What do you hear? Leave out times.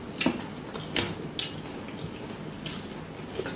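Close-up eating sounds: chewing rice and fish curry.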